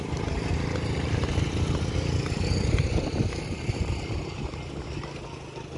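Motorcycle engines running as they ride past, a low steady rumble that eases off after about four seconds.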